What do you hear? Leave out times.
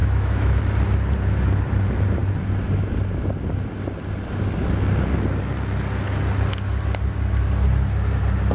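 Panasonic FV-25TGU2 10-inch ceiling exhaust fan, the early six-blade version, running at speed: a loud, steady motor hum under the rush of air through the grille.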